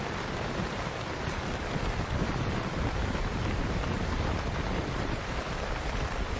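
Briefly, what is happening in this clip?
Steady heavy rain falling on the street and pavement.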